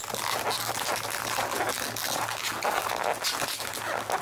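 Latex twisting balloons squeaking and rubbing against each other in irregular bursts as they are twisted and the nozzle of one is wrapped into the pinch twists of another by hand.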